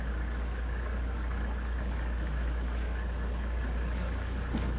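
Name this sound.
car engine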